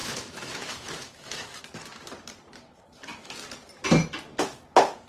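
Clear plastic bag crinkling and rustling as it is handled, followed near the end by a few sharp clicks and knocks, the loudest about five seconds in.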